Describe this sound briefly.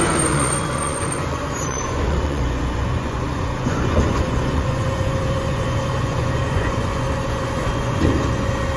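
Mack LR refuse truck's engine pulling away.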